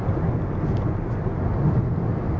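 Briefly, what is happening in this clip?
Steady low rumble of road and engine noise inside a car's cabin cruising on a highway at around 110 km/h.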